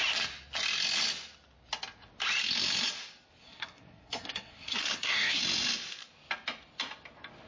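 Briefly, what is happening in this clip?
Cordless impact wrench driving a suspension bolt at the lower control arm and steering knuckle.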